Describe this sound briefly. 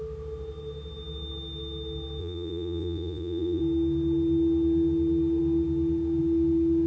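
Crystal singing bowls ringing with long, steady, pure tones at several pitches that overlap and hand over to one another.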